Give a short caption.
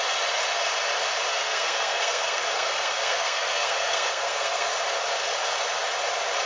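Gas torch burning with a steady hiss, heating a transmission gear's bore to expand it for a shrink fit on a frozen shaft.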